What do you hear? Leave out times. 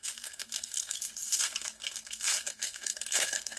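Foil wrapper of a Contenders Draft football card pack crinkling and tearing as it is ripped open by hand.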